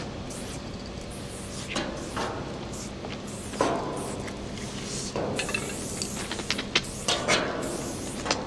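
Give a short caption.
Aerosol spray-paint can hissing in repeated short and longer bursts as a graffiti tag is painted, with a few sharp knocks between bursts and a steady low hum underneath.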